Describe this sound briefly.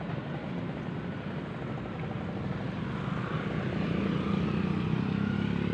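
Street traffic.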